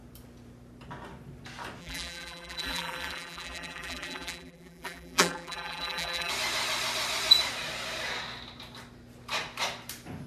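Cordless drill driving screws into a chair leg: two short runs, then a longer run of about three seconds with a steady whine. Sharp knocks and clicks come between and at the end of the runs as the drill and screws are set against the work.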